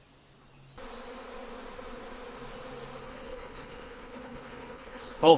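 A swarm of flying insects buzzing: a steady, even hum of many wings that starts suddenly about half a second in.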